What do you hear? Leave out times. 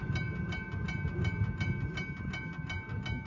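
McKenzie & Holland teardrop level-crossing bell ringing in rapid, even strokes with a clear two-pitched ring, over the rumble of an electric suburban train passing over the crossing.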